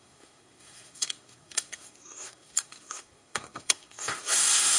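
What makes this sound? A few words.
power drill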